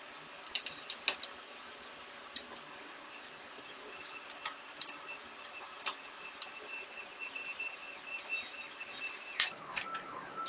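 Small metallic clicks and taps of a screwdriver working the screws of a laptop's motherboard, and of tiny screws and parts being set down on a tabletop. The clicks are scattered, with a quick cluster about a second in and the sharpest click near the end.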